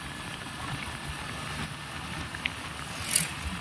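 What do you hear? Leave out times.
Steady road-traffic noise with a faint, drawn-out tone, likely a distant horn; a few sharp clicks.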